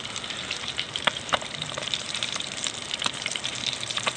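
Hot cooking oil frying in a pan on a camp-stove burner: a steady sizzle with frequent small pops and crackles.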